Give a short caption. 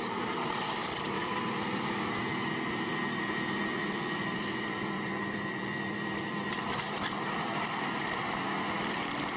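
Tractor engine running steadily while a tractor-mounted rotary stump cutter grinds tree stumps into wood chips.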